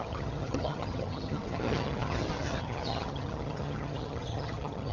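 Above-ground pool's filter pump running with a steady low hum, with water trickling.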